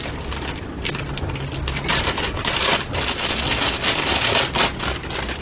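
Clear plastic bag crinkling and rustling in irregular bursts as it is handled and pulled off a small part by hand.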